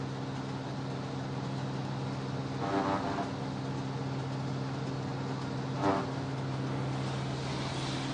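Claas forage harvester running steadily with a low drone while straw is fed into its pickup. A short hoot-like tone sounds twice, about three seconds apart.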